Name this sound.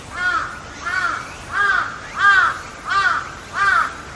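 crow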